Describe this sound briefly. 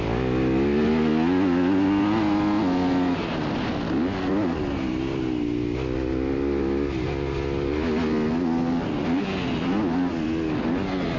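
Dirt bike engine being ridden hard, revving up and backing off again and again, its pitch climbing on the throttle and dropping off for the corners.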